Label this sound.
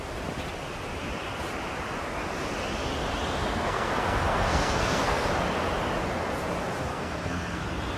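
wind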